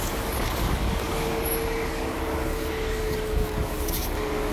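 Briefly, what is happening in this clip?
Double-decker city bus engine running close by, a steady hum over road traffic noise.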